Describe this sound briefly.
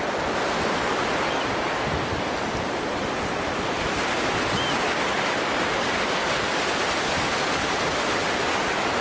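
Ocean surf washing steadily onto a beach, mixed with wind buffeting the microphone.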